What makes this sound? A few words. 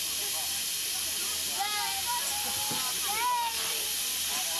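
steam locomotive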